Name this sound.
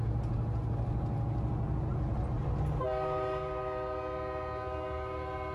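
air horn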